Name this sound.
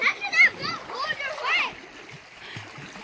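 splashing water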